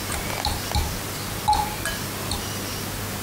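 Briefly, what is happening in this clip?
Dry almond flour, powdered sugar, cocoa and coffee powder being worked through a fine-mesh metal sieve: faint quick ticking.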